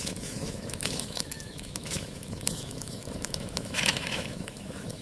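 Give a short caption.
Small open fire of dry twigs and leaves crackling, with irregular sharp pops.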